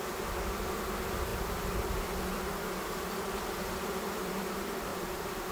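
Steady buzzing hum of a honey bee swarm clustering on the front of a hive and filing in at the entrance.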